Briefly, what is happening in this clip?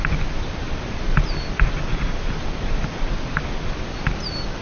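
Bicycle rolling over a bumpy mown grass track.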